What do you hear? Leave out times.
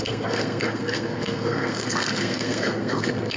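A person chewing a mouthful of fish and rice with the mouth closed, making soft, irregular clicks and small crunches.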